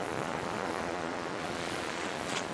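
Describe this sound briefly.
Ocean surf breaking and washing up the beach, a steady rush, with wind on the microphone.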